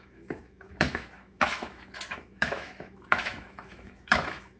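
A fork clinking and scraping against a bowl while tossing seasoned raw oxtail pieces to coat them, in irregular strokes about one a second.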